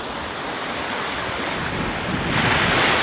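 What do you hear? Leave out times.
Ocean surf.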